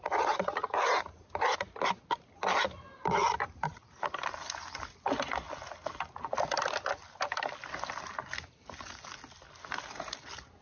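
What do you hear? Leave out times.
Kitchen knife chopping onion on a plastic cutting board, a long run of sharp irregular taps.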